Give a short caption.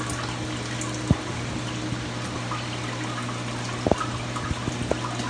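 Reef aquarium water circulation: water trickling and splashing over a steady low hum.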